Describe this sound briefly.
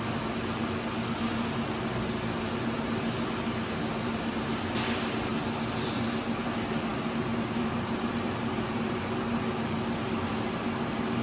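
Steady mechanical hum of running equipment, with a constant low tone under a broad hiss and a few brief faint high-pitched rustles.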